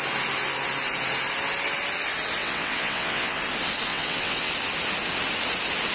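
Steady hiss, dropping suddenly to a quieter hiss near the end.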